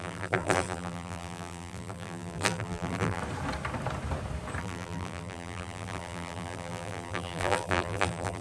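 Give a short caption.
Kobelco excavator's diesel engine running steadily under load, with repeated sharp knocks and scrapes as the bucket works against rock.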